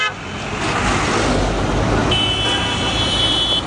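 Road traffic with vehicle horns: a horn cuts off just after the start, a passing vehicle's engine rumbles low, then a high-pitched horn sounds for about a second and a half near the end.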